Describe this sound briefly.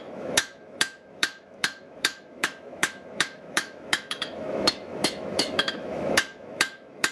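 Hand hammer forging a red-hot steel knife blank on an anvil.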